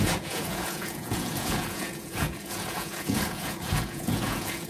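A plastic-gloved hand mixing and squeezing a wet mass of cooked spaghetti, shredded carrot and zucchini, flour and egg in a ceramic bowl: irregular soft wet squishes, several a second.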